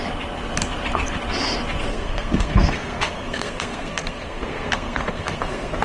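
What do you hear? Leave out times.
Precision screwdriver snugging down the screws that mount a Ninja food chopper's motor: faint, irregular light clicks and ticks of the driver and screws against the plastic housing.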